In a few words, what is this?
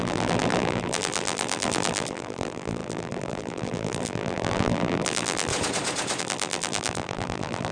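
machine gun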